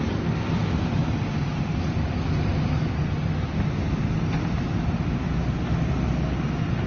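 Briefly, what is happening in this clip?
Suzuki Mehran's small three-cylinder engine and road noise heard steadily from inside the cabin while driving.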